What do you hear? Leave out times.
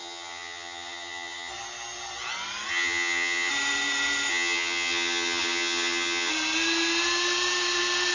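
Dremel 4000 rotary tool running with a nylon bristle brush fitted, its motor whine stepping up in pitch several times as it is taken through its speed settings.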